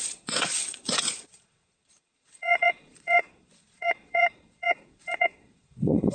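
A small hoe strikes and scrapes hard, stony soil a few times. Then a metal detector gives a broken run of short beeps, about seven over three seconds. This is the choppy 'picado' signal that the detectorist says usually means a coin. Another short scrape comes near the end.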